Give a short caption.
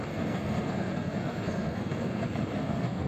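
Long freight train of cement hopper wagons rolling past.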